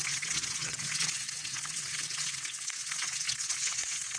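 Whole raw shrimp frying in hot oil in a wok: a steady sizzle with many small crackles and pops as the oil spatters.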